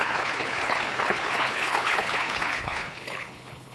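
Audience applauding, steady at first and then dying away over the last second or so.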